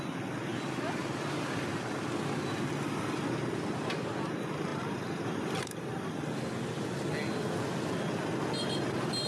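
Steady street traffic noise with background voices, and one sharp click about five and a half seconds in.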